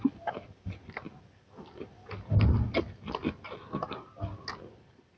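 Hands kneading sticky maida dough in a steel plate: irregular wet squishing and slapping, with a heavier thump about two and a half seconds in.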